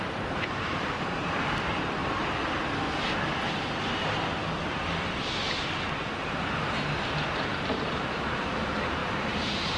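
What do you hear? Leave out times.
Steady din of city street traffic and heavy trucks heard from high above.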